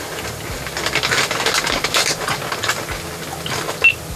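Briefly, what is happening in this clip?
Crinkling of a corn chip bag and crunching of chips being chewed, in stretches of crackly noise.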